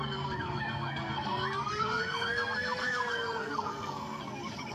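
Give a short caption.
Several police car sirens sounding at once: slow rising-and-falling wails overlap a fast yelp, over steady traffic noise.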